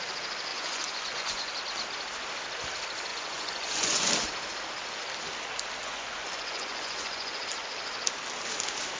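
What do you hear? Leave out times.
Steady rushing of running river water.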